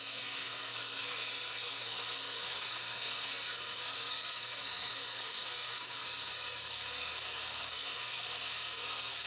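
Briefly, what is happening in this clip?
Steady hum and hiss of running machinery in a machine shop, with a constant low electrical-sounding hum beneath.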